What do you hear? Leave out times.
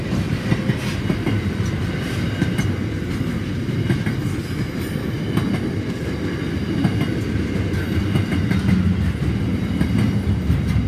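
Container wagons of a long freight train rolling past on the track: a steady rumble of wheels on rail, with scattered clicks and clacks from the wheels.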